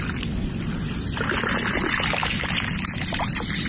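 Shallow floodwater trickling and splashing, with a burst of small splashes starting about one and a half seconds in and lasting about two seconds.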